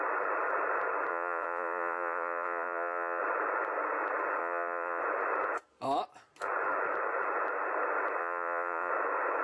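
Steady hiss of static from a Yaesu FT-450 transceiver receiving on CB channel 27, cut off sharply above and below like a narrow radio passband, with no voice coming through. About five and a half seconds in, the hiss breaks off for under a second as the set is keyed to transmit, with a brief scrap of sound, then it comes back.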